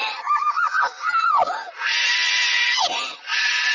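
A boy's voice yelling and screaming, played backwards so the words come out garbled. Halfway through, the choppy yelling gives way to a long harsh scream, which breaks off briefly and then starts again.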